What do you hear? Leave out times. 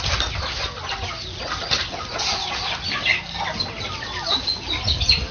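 Chickens clucking, a scatter of short calls over a steady low rumble.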